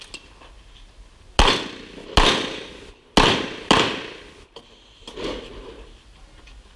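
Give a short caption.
Pistol shots fired through a practical-shooting course, about eighteen in all.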